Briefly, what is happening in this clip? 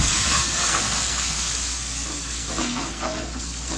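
Excavator demolishing a concrete building.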